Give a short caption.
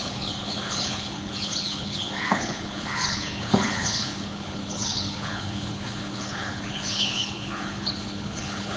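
House crows cawing in short, scattered calls amid many brief high chirps, over a steady low hum.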